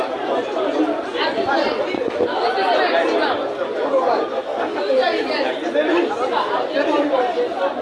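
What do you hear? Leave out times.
Continuous overlapping chatter of many voices, the players and onlookers around a football pitch talking and calling out at once.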